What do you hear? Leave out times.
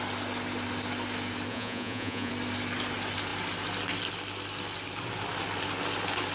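Batter-coated chicken pieces deep-frying in hot oil just after going in.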